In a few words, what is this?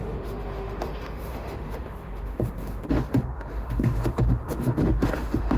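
plastic trim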